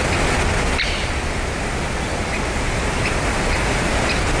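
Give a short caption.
Great spotted woodpeckers giving short, sharp 'kik' calls, scattered and faint, over a loud steady rushing hiss of wind and microphone noise.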